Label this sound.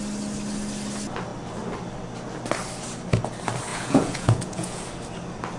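kitchen utensils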